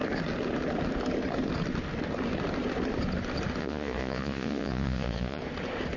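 Specialized Stumpjumper Evo Comp mountain bike rolling over a rocky dirt trail: tyres crunching on loose stones, with many small rattles and knocks from the bike, over a steady rumble.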